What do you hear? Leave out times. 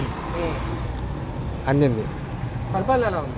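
A man talking in short spells over a steady low rumble of street traffic and vehicles.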